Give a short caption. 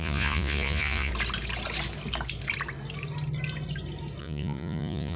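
Raw chicken pieces swished by hand in a tub of water in a stainless steel sink: uneven sloshing and splashing with small knocks.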